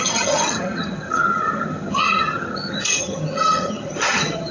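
Metal slotted spoon clinking and scraping against a stainless steel pressure cooker as gravy is spooned onto rice, several sharp clinks, the loudest about three seconds in. A bird calls a few times in the background.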